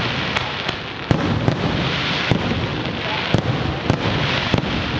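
Aerial firework shells bursting in a fireworks display: a rapid, irregular series of sharp bangs, roughly one every half second to second, over a steady din.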